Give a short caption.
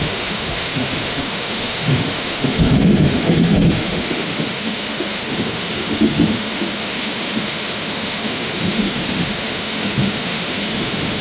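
Heavy thunderstorm downpour: steady rain falling hard on the pool and patio.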